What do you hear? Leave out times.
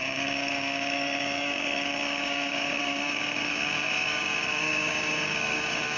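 Glow-fuel (nitro) engine of a radio-controlled helicopter idling on the ground.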